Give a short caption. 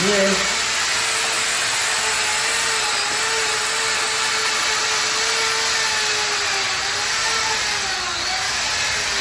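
Electric die grinder with a burr bit carving and smoothing the inside curves of an ice sculpture.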